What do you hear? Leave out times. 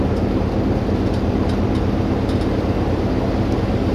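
Diesel train engine running steadily, a low hum at an unchanging pitch.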